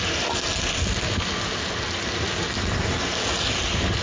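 Lamb shoulder pieces browning in hot butter in a stainless steel pot, sizzling steadily, with onion and carrot chunks going in; the sizzle swells twice. A short knock sounds just after the start.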